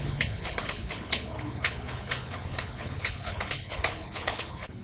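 Irregular sharp clicks and crackles of a dry areca palm leaf sheath being handled and slid into a heated plate press, over a low steady hum.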